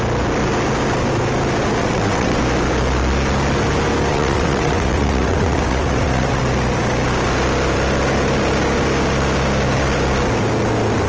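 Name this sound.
engine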